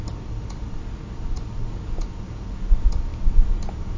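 Computer mouse button clicking: about six short, sharp clicks spread unevenly over a few seconds, one for each pen stroke as letters and a line are drawn by hand. Some dull low bumps sit underneath.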